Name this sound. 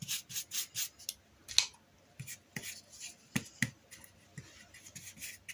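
paintbrush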